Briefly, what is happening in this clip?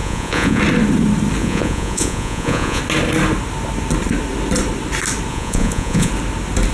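Scattered small clicks and a brief rustle from hands handling a crocheted rope of seed beads.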